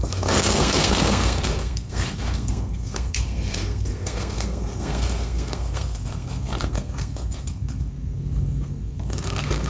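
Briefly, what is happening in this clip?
Close rustling and crinkling from gloved hands and surgical instruments while stitches are put into a small surgical wound on the ear, with a few sharp clicks.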